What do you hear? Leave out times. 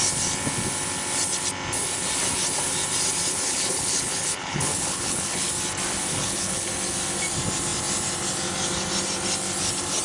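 Compressed-air paint spray gun hissing steadily as it sprays paint.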